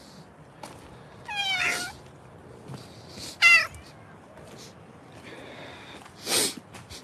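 Cats meowing: one meow about one and a half seconds in and a louder, falling meow about three and a half seconds in, with fainter calls after. Near the end comes a short noisy burst.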